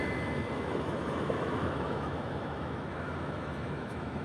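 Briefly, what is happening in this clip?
Steady rush of wind and surf, swelling and easing a few times.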